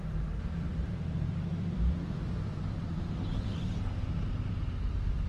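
Vehicle engine running steadily at low speed, a low rumble picked up by a camera mounted outside on the hood, with a brief low thump about one and a half seconds in.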